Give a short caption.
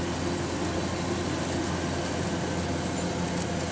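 Kubota DC-105X combine harvester running steadily while cutting and threshing rice: an even, unbroken machine drone from its diesel engine and threshing gear.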